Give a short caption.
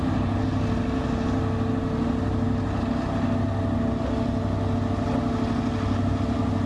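Engine of Mammoet's multi-axle self-propelled transporters running steadily under a moving house, a constant deep engine note with a slight low pulsing.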